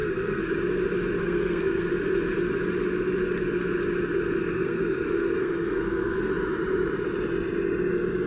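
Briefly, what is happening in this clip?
Motors of a 3D-printed RC model excavator running as the machine swings and digs, a steady whine that wavers only slightly in pitch.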